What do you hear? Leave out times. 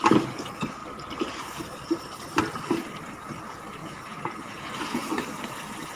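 A wooden spatula stirs chunks of beef in a metal pot, scraping and knocking against the pot at irregular moments, over a steady sizzling hiss from the cooking food.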